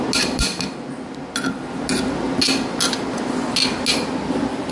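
Spoon knocking and scraping against a stone mortar while a wet sambal is mixed: about eight sharp clinks at uneven intervals, the loudest about half a second in. A low steady hum runs underneath.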